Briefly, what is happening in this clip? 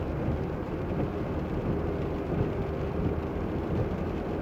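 Steady car-interior driving noise on a wet road: engine hum and tyre noise on wet asphalt, heard from inside the cabin.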